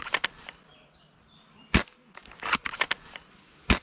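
Airsoft gunfire: sharp snapping shots, a loud crack at the start followed by a quick run of lighter clicks, another single crack about two seconds in, a second run of clicks, and a final crack near the end.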